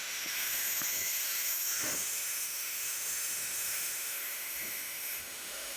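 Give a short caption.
Argon (TIG) welding equipment running: a steady hiss with a steady mid-pitched whine, and a few sharp clicks. The hiss brightens and drops back several times.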